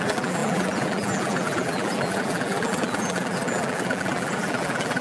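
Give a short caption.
Miniature steam train running along the track, heard from a passenger car behind the locomotive: a steady, loud, rhythmic clatter of wheels on rail.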